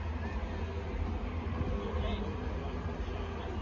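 Large stadium crowd's loud, steady din of many voices, with a deep low rumble underneath.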